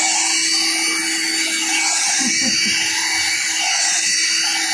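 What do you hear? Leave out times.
Small electric pet grooming hair dryer running steadily as it is passed over a dog's coat: a constant motor whine over a rush of blown air.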